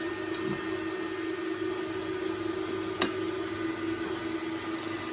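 A crocodile clip snapping onto the end rod of a home-made variable capacitor, one sharp click about three seconds in, over a steady low hum.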